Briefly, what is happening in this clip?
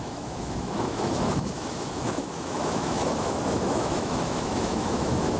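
Choppy sea waves surging and breaking against rocky shore, a steady rush of foaming water that swells and eases, with wind buffeting the microphone. One wave breaks with a brighter, hissing splash late on.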